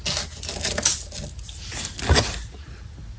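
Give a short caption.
Costume jewelry, beaded necklaces and chains, clattering and rustling against each other as a hand pulls a necklace out of a heap, in a few short bursts.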